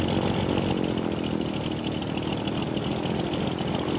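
A steady mechanical engine-like running sound with a fast, even rattle.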